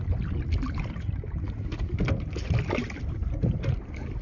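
Water lapping and trickling around a small fishing boat, with scattered light knocks and taps.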